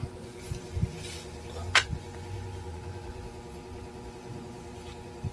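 Parts of a dismantled Honda Wave 100 motorcycle engine being handled: a few light knocks, with one sharp knock about two seconds in, over a steady background hum.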